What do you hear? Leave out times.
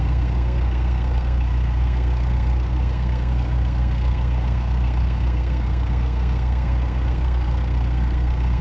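Farm vehicle engine running steadily at a constant speed.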